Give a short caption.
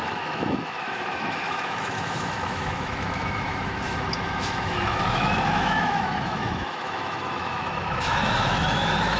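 Clark Michigan 475B wheel loader's big diesel engine running hard while loading a dump truck, with a whine that rises and falls.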